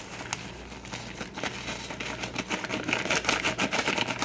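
Paper pouch of dry onion soup mix being shaken out as the mix pours: rapid crinkling of the packet with a dense run of small ticks, busiest in the last couple of seconds.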